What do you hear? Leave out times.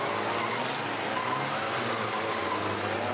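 Several compact pickup truck engines revving hard, their pitch rising and falling, with wheels spinning as the trucks shove against one another.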